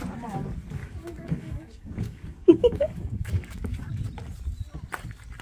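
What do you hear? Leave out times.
Footsteps knocking on the wooden floorboards and doorstep of a log cabin: a string of irregular knocks.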